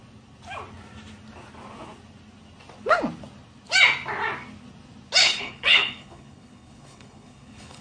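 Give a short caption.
Small white fluffy puppy barking: about seven short, sharp barks spaced unevenly, each one dropping quickly in pitch.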